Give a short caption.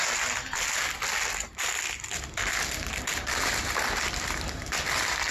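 Wrapped candy being pawed through and sorted by hand: plastic wrappers crinkling and rustling, with many sharp crackles.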